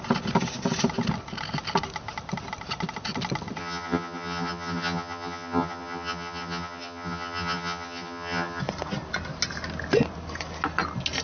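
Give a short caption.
A knife cutting slices off a block of food held over a wooden bowl, with irregular scraping and light taps as pieces drop into the bowl.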